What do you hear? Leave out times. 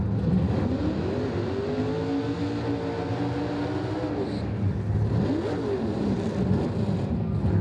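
Drag-racing car engines revving hard in repeated rising and falling sweeps.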